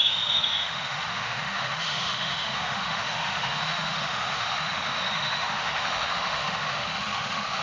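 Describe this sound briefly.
Street traffic: auto-rickshaw, motorbike and bus engines running as they pass, with several short horn toots.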